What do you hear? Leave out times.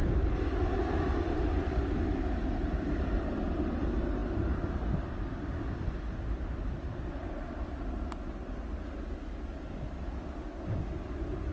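Twin-engine Airbus jet airliner's engines at takeoff power as it rolls down the runway.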